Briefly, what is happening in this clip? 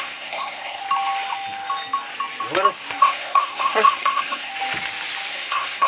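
Bells on a pair of working bullocks jingling in short irregular clinks as the animals walk round trampling crop straw for threshing.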